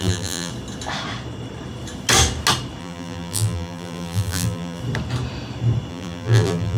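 A few sharp knocks and squeaks of hands, bare skin and feet against a metal dance pole during a climb and descent, spread out with quiet between them. The loudest comes about one and a half seconds in, and there is another near the end as the climber comes down.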